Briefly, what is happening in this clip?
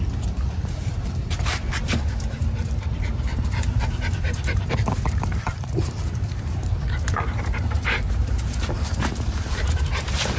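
Miniature schnauzers panting, with many short clicks scattered through the sound.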